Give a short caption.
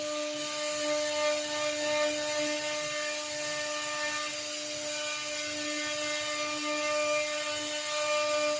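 J-1325 CNC router's spindle running with a steady high whine while its bit carves a teak door panel, with the rasp of the cutting over it and the level rising and dipping slightly as the bit moves through the wood.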